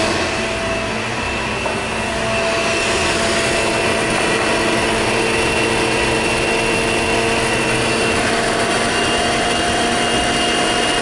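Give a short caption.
Countertop blender with a glass jar running steadily, puréeing boiled whole orange pieces and sugar into marmalade.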